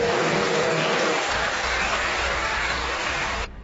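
Crowd applause, slowly fading and then cutting off abruptly shortly before the end.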